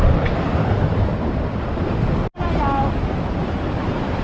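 Sea waves surging and breaking against a rocky shore, with wind buffeting the microphone.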